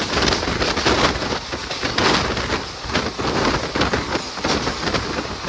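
Rumble and rapid irregular clatter of wheels as a long freight train of open box wagons runs past close alongside. The noise is heard from the open doorway of a moving passenger train.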